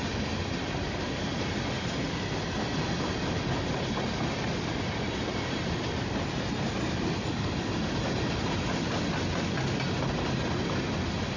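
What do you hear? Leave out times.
Freight train passing.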